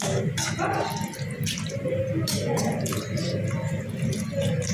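A metal spoon stirring wet chopped tomato, onion and green chilli chutney in a bowl: faint wet squishing with light clicks of the spoon every second or so.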